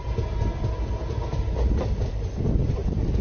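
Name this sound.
train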